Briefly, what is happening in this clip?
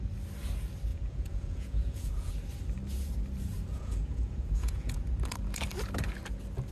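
Low, steady rumble of a car rolling slowly, heard from inside the cabin.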